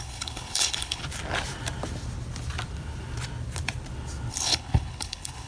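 Hands handling a paper photocard holder and a small washi-taped packet: soft rustling and small clicks, with one sharp click about half a second in and a longer scrape about three-quarters of the way through.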